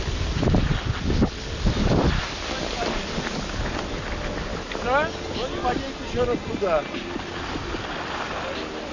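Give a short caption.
Wind buffeting the microphone over a low rumble, with skis scraping across packed, chopped-up snow in a series of surges, one per turn.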